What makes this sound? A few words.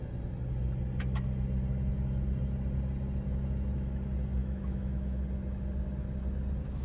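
4WD engine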